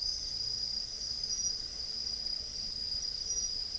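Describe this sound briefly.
Bell crickets (suzumushi) singing, a steady high ringing chorus with no break.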